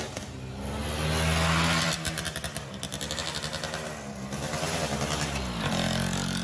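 Tuned 116cc underbone racing motorcycle with an open racing exhaust, revving hard: the pitch climbs to a peak about one and a half seconds in, drops as the rider backs off for the corner, then rises again as it accelerates past close by.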